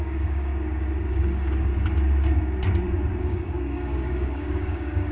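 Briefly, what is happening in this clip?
Mini excavator's diesel engine running under working load while the hydraulics swing and work the boom and bucket, its note rising and falling with the load.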